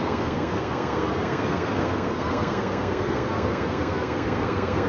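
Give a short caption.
White water rushing over boulders in a river cascade.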